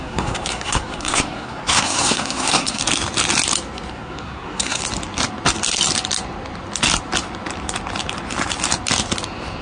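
Clear plastic packaging bags crinkling in irregular bursts as they are handled, loudest about one to three seconds in and again around five to seven seconds in.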